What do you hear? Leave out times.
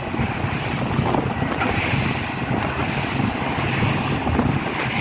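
Suzuki outboard motor running steadily under load, towing a banana boat, with wind buffeting the microphone and water rushing past the hull.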